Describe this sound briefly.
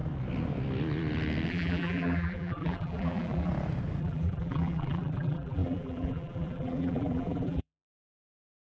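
Single-cylinder two-stroke engine of a KTM 250 SX motocross bike running under load.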